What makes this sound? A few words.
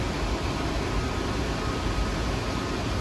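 subway train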